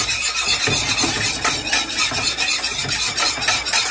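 A spoon stirring and scraping through a thickened flour-and-chicken-stock sauce in a pot, a continuous scraping with small clicks against the pan.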